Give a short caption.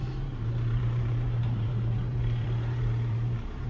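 Car engine and tyre noise heard from inside the cabin while driving slowly.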